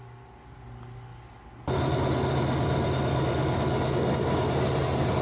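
CNC plasma cutter torch firing over a water table: a loud, steady hiss with a low hum that starts abruptly about two seconds in and cuts off suddenly some three and a half seconds later.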